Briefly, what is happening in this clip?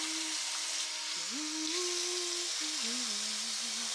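Water running from a kitchen tap into the sink while dishes are rinsed.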